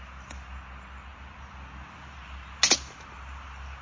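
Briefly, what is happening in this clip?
Golf ball struck by a distant golfer's club with a faint click.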